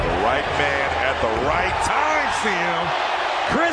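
NBA game broadcast audio: arena crowd noise with indistinct voices and a basketball bouncing on the hardwood court.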